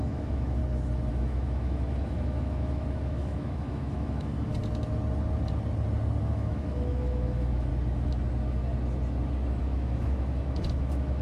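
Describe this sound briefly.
Interior of a 2011 New Flyer C40LF CNG transit bus under way: the steady low drone of its natural-gas engine and drivetrain.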